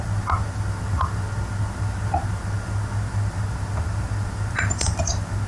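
Scattered clicks of a computer mouse and keyboard: a few single clicks, then a quick cluster of three or four about four and a half seconds in, over a low steady hum.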